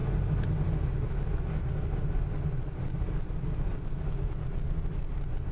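Georgia Boy Maverick motorhome running on a gravel road, heard from inside the cab: a steady heavy low engine and drivetrain rumble mixed with the irregular crunch and rattle of tyres on loose gravel.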